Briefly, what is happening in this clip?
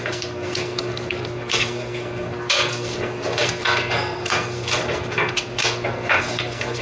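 Allen wrench working the two Allen-head bolts out of an outboard lower unit's prop bearing cage.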